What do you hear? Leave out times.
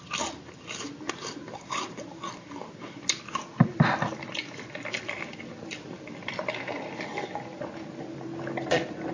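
Close-miked chewing and biting of food, with many irregular sharp clicks and crunches from the mouth.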